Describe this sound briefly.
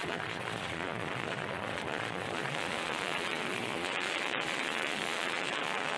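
Steady rushing noise with no separate bangs or tones.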